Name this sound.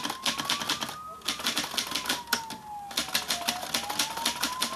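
typewriter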